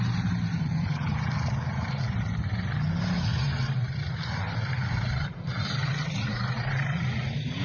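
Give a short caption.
V8 dirt-track race car engines running hard, rising and falling in pitch several times as the cars accelerate and lift off.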